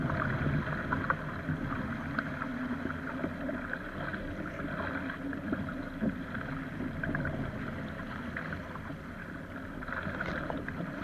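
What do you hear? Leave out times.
Water rushing and splashing along a surfski's hull as it is paddled through choppy waves.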